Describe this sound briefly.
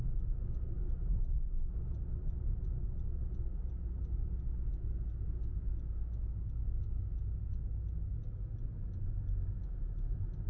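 Car interior road and engine noise while driving, a steady low rumble, with a fast, regular light ticking heard over it.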